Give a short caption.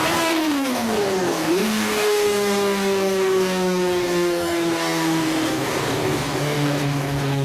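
BMW M12 Formula 2 four-cylinder race engine in a BMW 2002 Group 5 car running on a chassis dyno.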